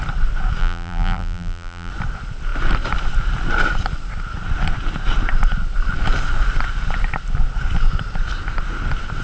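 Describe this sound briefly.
Muffled rumble of rushing wind and snow on an action camera in its waterproof housing as the rider slides and turns through deep powder, with scattered scrapes and clicks.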